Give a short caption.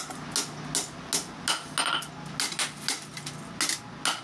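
Hand hammer striking red-hot steel from a motorcycle brake disc on a small steel post anvil.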